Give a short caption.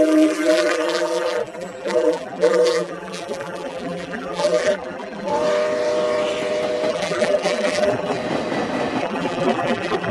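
Canadian Pacific 2816, a Hudson steam locomotive, blowing its chime steam whistle in a series of long and short blasts as it approaches and passes.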